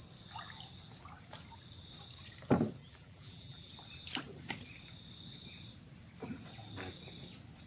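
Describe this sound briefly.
Insects keep up a steady, high-pitched drone.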